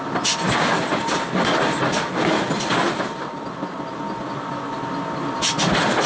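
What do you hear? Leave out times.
Hammer blows on hot iron being forged from a block into a bar, coming in bursts of rapid strikes with short pauses between.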